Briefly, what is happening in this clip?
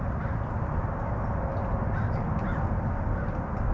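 Crows cawing now and then, faintly, over a steady low outdoor rumble.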